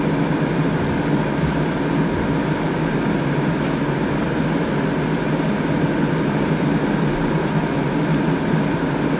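Steady background hum and hiss, with a faint steady tone running through it and no distinct events.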